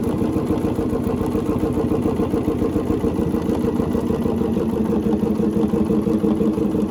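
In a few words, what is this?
sewing machine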